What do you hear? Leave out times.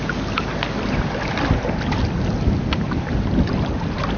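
Canoe being paddled: the paddle dipping and splashing in the water.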